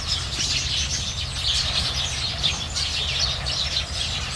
Autumn sparrows chatter in bushes near the fjord, Nørgårdvej, Struer, Denmark - Autumn sparrows chatter in bushes near the fjord
A grey late September day, with distant waves and digging machine.
28 September